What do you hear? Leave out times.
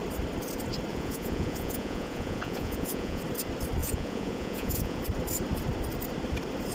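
Kitchen knife cutting raw potato slices into sticks, making irregular crisp clicks and light scrapes as the blade goes through, over a steady low background rumble.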